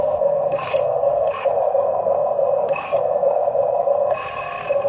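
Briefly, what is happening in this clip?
Electric gear motors of a Huina RC excavator whining as the boom and arm move, the whine stopping and starting in short gaps, with gritty scrapes and clicks from the gears and bucket.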